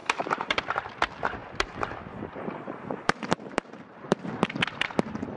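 Professional display fireworks going off: an irregular series of sharp bangs and crackling reports, with a short lull near the middle and a run of louder cracks in the second half.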